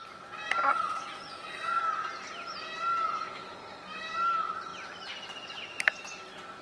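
Several wild birds calling in a tree canopy. One repeats a short arched note about once a second over a steady high background tone, while other chirps and whistles sound higher up. A few sharp clicks come about a second in and twice near the end.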